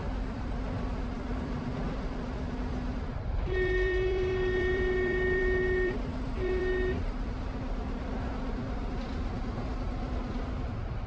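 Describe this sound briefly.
MSRTC bus's diesel engine running under way, heard from inside the cabin with road noise.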